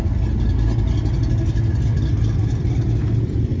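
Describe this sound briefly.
A car engine running steadily, its sound sitting mostly low in pitch.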